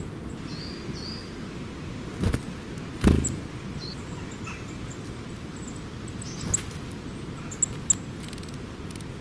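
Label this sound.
songbird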